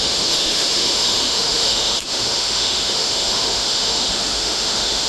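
Steady rush of creek water running over a shallow rocky riffle, with one sharp click about two seconds in.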